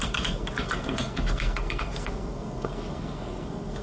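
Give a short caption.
Computer keyboard keystrokes in quick bursts of clicks.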